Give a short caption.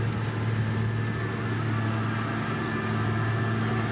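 Heavy diesel road-paving machinery running steadily: a low, even drone with no revving.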